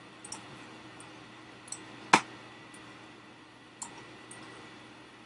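Computer mouse button clicks, a few scattered ones with a single louder click about two and a half seconds in, over a faint steady hum.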